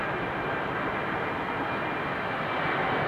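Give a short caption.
Airbus A380's four Rolls-Royce Trent 900 turbofans on approach with the landing gear down.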